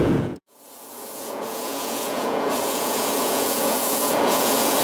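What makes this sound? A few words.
cutting torch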